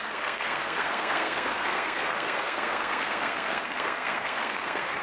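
An audience applauding, a steady dense clapping held at one level.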